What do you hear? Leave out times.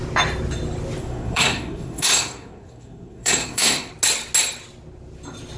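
Hand hammer striking a cold chisel to chip out ceramic floor tile and mortar. Sharp metallic clinks come singly and in quick runs of two to five, with stretches of scraping between them.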